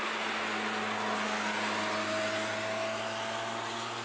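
Lotus Elise driving past on a wet track: a steady engine note under the hiss of tyres on wet tarmac, a little louder about one to two seconds in as it goes by.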